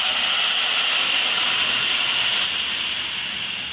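Hot oil tempering in a kadhai sizzling loudly as chana dal stock is poured in. It is a steady hiss that eases slightly toward the end.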